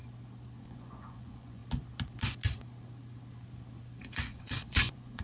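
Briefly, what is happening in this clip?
LEGO plastic pieces clicking as they are snapped and pressed together by hand.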